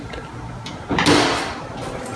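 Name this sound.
refrigerator door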